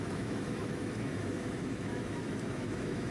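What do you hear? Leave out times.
Inside the cabin of a Boeing 737-800 on approach: the steady roar of its CFM56-7B jet engines and the airflow, with faint steady whines above it.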